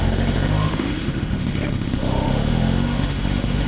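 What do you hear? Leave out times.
Trials motorcycle engine running at low revs throughout.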